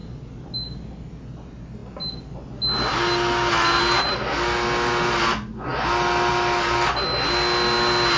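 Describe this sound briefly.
Schlage Connect touchscreen deadbolt beeping as four keypad digits are pressed.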